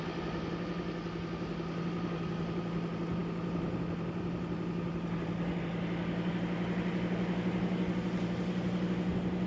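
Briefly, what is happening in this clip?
Four-wheel-drive vehicle's engine running as it drives.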